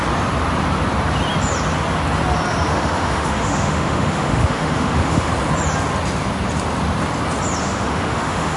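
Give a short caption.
Steady outdoor background noise.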